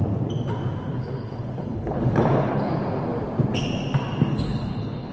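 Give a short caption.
Real tennis rally.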